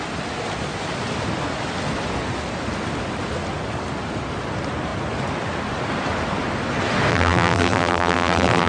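Steady rushing ambience of wind over open sea. It swells to a louder rush about seven seconds in and fades back near the end.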